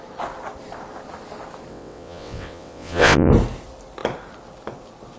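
Golf iron striking a ball off a hitting mat in a full swing: one loud impact about three seconds in, followed by two faint knocks.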